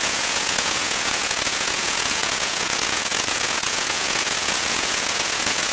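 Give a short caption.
Funke Goldcracker fountain, a ground firework fountain, burning with a steady dense crackle of many tiny cracker pops over the spark hiss.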